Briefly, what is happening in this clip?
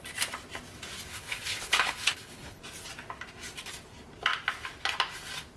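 A sheet of Tant origami paper being creased and pressed flat by hand as the twist folds of a tessellation are collapsed. Fingers rub across the pleats, making irregular short rustles and crinkles of paper.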